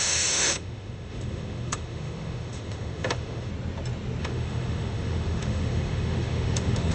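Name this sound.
cordless ratchet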